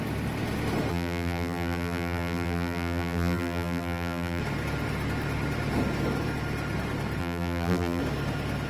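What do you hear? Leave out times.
A tractor engine driving a Dashmesh paddy thresher.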